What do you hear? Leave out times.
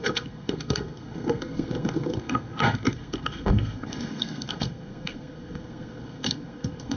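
Small metal parts of a VSR-10 airsoft rifle's hop-up unit clicking and clinking as it is unscrewed and taken apart by hand with a screwdriver: scattered sharp taps and ticks.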